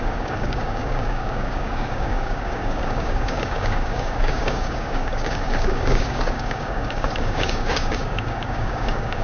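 Cabin noise of a 2016 Toyota Tacoma crawling slowly over a rough dirt road: a steady low rumble of engine and tyres, with many scattered clicks and knocks as the tyres go over gravel and stones, thickest around the middle.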